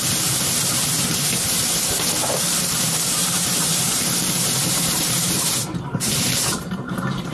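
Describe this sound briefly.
Kitchen faucet running steadily into a sink while dishes are washed, with a few light clinks of cookware and dishes.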